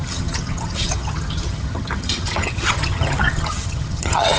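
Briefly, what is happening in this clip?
Close-miked chewing and mouth sounds of a person eating rice and curry by hand, with small clicks and smacks throughout.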